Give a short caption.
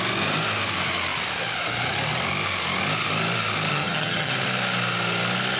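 Ural sidecar motorcycle's flat-twin engine running just after starting.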